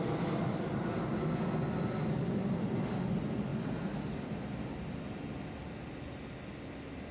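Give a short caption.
JASDF U-125 twin-turbofan jet flying past overhead.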